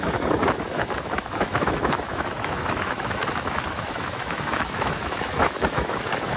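Wind rushing over the microphone at speed, with the rumble of longboard wheels rolling fast on asphalt and small irregular knocks from the road surface.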